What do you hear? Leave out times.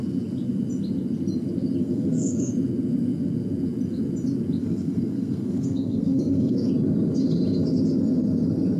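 Small birds chirping with short, scattered calls over a steady low outdoor rumble, with a thin, steady high-pitched tone running underneath.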